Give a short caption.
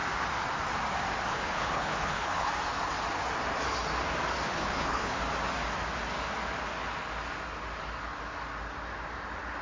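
Four-engine Airbus A340-600 jet airliner.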